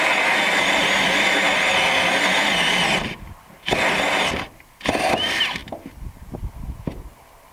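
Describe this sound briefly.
Cordless power drill boring a hole through wood framing.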